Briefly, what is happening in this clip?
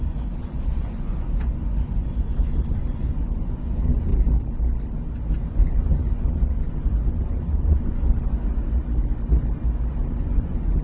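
Steady low rumble of an ICE high-speed train running slowly, heard inside the passenger coach, with a faint steady hum underneath.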